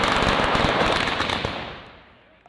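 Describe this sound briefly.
Mascletà firecrackers on a hung cord going off in a dense, unbroken rattle of sharp bangs.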